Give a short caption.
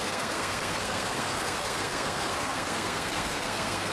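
Steady rain.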